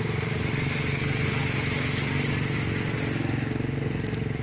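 A vehicle engine running steadily, with a fast even pulse.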